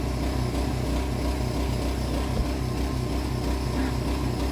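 An engine running steadily, a loud, even low drone with a regular pulse.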